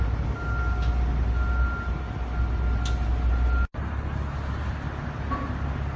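Caterpillar 140H motor grader's diesel engine idling with a steady low rumble, while a backup alarm beeps about once a second. The beeping stops at an abrupt cut about three and a half seconds in, where the sound drops out for an instant, and the idle carries on.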